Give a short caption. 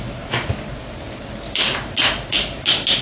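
A kitten playing with a wand toy: irregular bursts of metallic jingling and rattling from the small toy on the string, mixed with soft thumps and scrabbling of paws on the floor as it pounces.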